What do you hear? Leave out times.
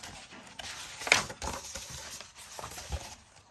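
Pages of a paperback colouring book being turned by hand: a series of paper rustles and flaps.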